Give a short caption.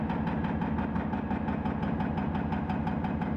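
Diesel engine of an Etec 888 high-reach demolition excavator running steadily and evenly as the machine works.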